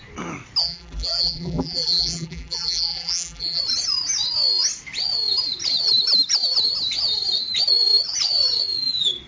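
Shrill human whistling: a quick run of rising and falling notes, nearly unbroken through the middle of the stretch with a short break near the end. It is the whistling that pigeon flyers use to work a flock in the air.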